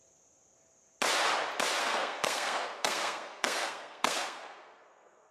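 Kel-Tec P17 .22 LR pistol fired six times in steady succession, a bit under two shots a second, starting about a second in. Each shot is a sharp crack that echoes off and fades away. Insects keep up a steady high buzz underneath.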